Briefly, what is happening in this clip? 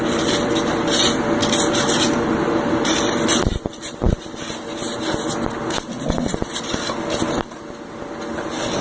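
A dog rooting its nose and paws through snow.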